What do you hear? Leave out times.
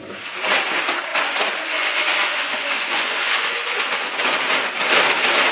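Malt grain pouring from a cloth sack into a pot of hot mash water while a wooden paddle stirs it.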